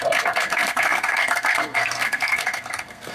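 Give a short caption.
A small seated audience applauding, many hands clapping at once.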